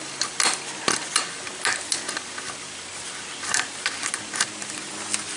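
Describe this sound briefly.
Irregular small metal clicks and ticks from a lock pick working the pins of an Ilco pin-tumbler lock cylinder with a Yale keyway, under tension from a tension wrench. The clicks are scattered.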